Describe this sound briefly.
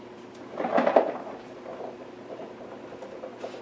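Feta cheese crumbles shaken from a plastic tub onto a gyro on a plate: a light patter of small taps and rattles.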